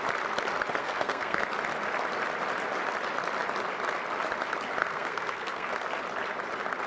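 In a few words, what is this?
applause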